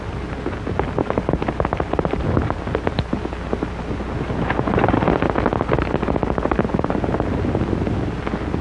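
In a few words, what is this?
horse hooves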